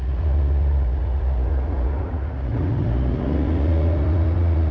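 Kawasaki Mule Pro FXR side-by-side's three-cylinder engine running under way with a low rumble, its pitch rising a couple of seconds in as the vehicle accelerates.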